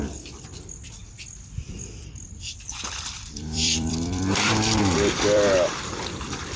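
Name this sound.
cattle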